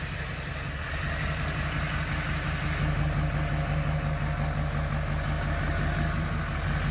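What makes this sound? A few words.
diesel engine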